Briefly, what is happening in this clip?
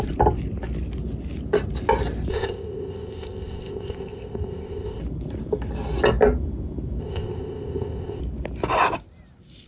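Chef's knife slicing cooked beef meatballs on a wooden cutting board.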